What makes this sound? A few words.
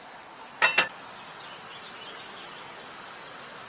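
frying pan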